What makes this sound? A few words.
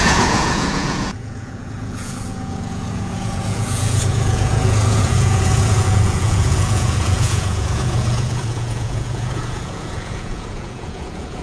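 train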